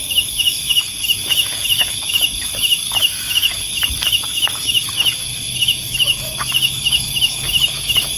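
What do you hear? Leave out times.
Night insects.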